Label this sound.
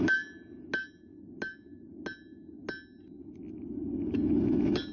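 hammer on anvil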